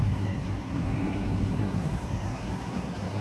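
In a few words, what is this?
lawn mower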